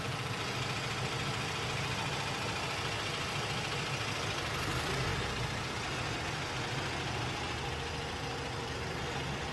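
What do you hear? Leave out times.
Daedong PX-series tractor's diesel engine running steadily near idle, about 840 rpm, as the tractor creeps along at walking pace.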